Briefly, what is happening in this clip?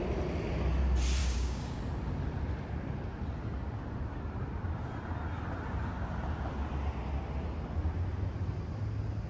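City street traffic, including a city bus, heard over a low rumble on the phone's microphone while walking.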